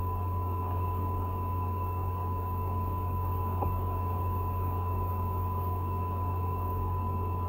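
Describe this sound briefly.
Idle space-to-ground radio channel between transmissions: a steady low hum with faint hiss and a thin steady tone.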